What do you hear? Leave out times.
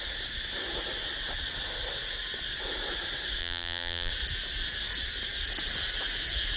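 Evening chorus of insects in tropical vegetation, a steady shrill high-pitched trilling that never stops.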